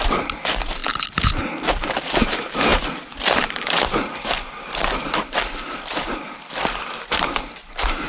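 An orienteer's footsteps crunching and crackling over the forest floor, about two steps a second, with soft thuds beneath each step.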